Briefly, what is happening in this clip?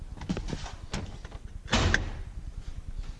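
Cab door and hood hardware of a 1994 Ford F150: a series of metal clunks and latch knocks as the door is opened, the hood release under the dash is pulled and the hood is raised. There are about six knocks.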